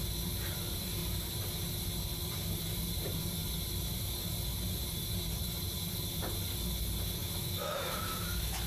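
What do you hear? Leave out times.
Steady low hum and hiss of room tone in a basement utility tunnel.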